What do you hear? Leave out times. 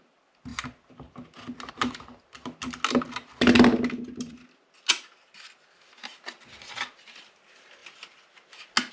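Hobby knife cutting and working the soft plastic of a UTV's grille: an irregular run of clicks, taps and short scrapes.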